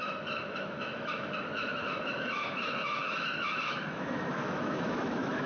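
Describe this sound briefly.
San Francisco cable car running on its street track.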